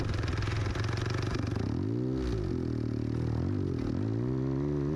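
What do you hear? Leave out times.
Turbocharged off-road buggy engine accelerating hard through the gears at 15 psi of boost. Its pitch climbs, drops back at each shift and climbs again several times, with a brief lull past the midpoint before it pulls up again.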